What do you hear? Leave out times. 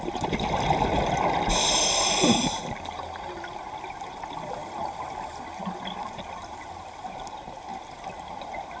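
Scuba diver breathing through a regulator underwater.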